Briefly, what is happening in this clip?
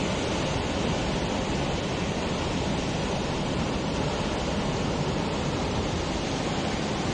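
Ocean surf breaking on a rocky shore: a steady, even rush of waves and washing water.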